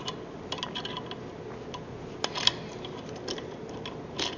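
A few scattered light metallic clicks and taps as a Lishi 2-in-1 pick-decoder is handled against a brass Schlage-type pin-tumbler lock cylinder and its tip is fitted into the keyway.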